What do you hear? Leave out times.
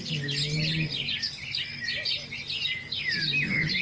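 A dense chorus of many small birds chirping and twittering without a break.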